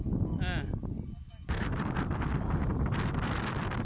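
Wind buffeting the microphone with loud low thumps, and a short wavering animal bleat just over half a second in. From a little under two seconds in, louder rustling and swishing of footsteps walking through tall grass.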